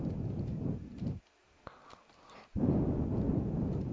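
Pen or stylus writing on a drawing tablet, carried to the microphone as a low, scratchy rumble in two stretches, with a single small click between them.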